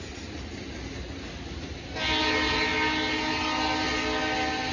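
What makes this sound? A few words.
freight train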